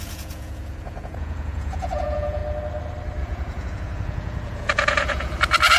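Trials bike's freewheel hub clicking rapidly in bursts, loudest about five and a half seconds in as the front wheel comes up, over a low steady rumble of street traffic.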